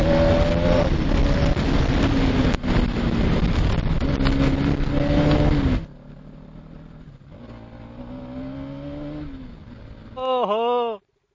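Bajaj Pulsar NS200 motorcycle riding: engine running under heavy wind noise on the mic for about six seconds. Then it cuts suddenly to a quieter stretch where the engine revs rise and fall. Near the end comes a brief warbling tone.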